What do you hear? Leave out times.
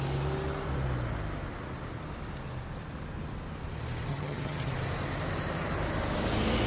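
Road traffic driving over a railway level crossing.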